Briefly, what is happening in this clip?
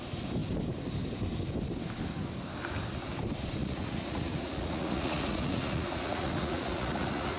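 Jet airliner engines running at a distance, a steady rushing noise with a thin high whine, mixed with wind on the microphone.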